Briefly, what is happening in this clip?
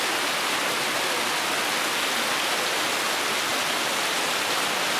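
Heavy tropical downpour: a steady, even rush of rain pouring down and splashing on a concrete yard.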